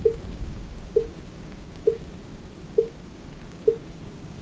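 Wooden fish (mu yu) struck in a slow, even beat, a little faster than once a second, each knock short and at the same pitch, over a steady patter of rain falling on water.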